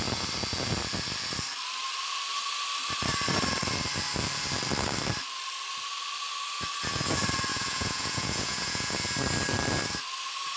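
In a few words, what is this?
angle grinder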